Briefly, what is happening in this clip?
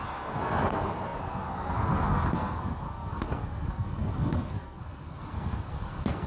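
Aerial fireworks shells bursting.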